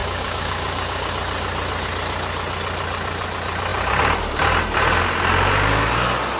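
YTO EF 804 tractor's diesel engine running steadily at idle, then revved up about four seconds in, its pitch rising and held higher for a couple of seconds before dropping back near the end.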